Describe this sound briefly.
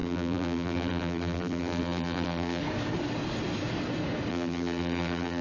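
Double-stack container well cars of a freight train rolling past at close range: steady wheel-on-rail noise from the passing cars.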